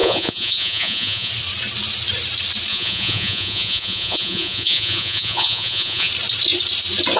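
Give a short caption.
Diced carrots sizzling in hot ghee in a non-stick frying pan, with a metal spatula scraping and tapping against the pan as they are stirred.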